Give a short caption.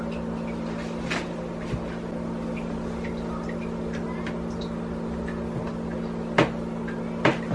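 Hands handling rounded bread dough balls and setting them on a baking tray: a few soft knocks and taps.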